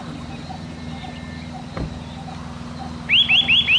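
A bird calling a quick run of about seven sharp, upward-hooked notes near the end, over a steady low hum and a faint note repeating about twice a second. A single thump about two seconds in.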